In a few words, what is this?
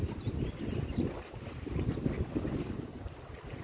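wind, waves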